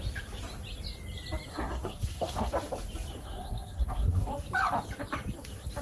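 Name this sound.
chicken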